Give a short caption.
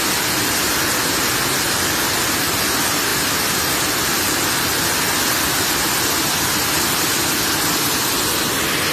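Muddy floodwater rushing and churning through a rocky stream in flash flood, the river in spate: a loud, steady rush of water.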